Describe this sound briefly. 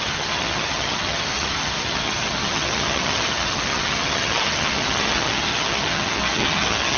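Heavy rain pouring down in strong, gusty wind: a constant dense hiss.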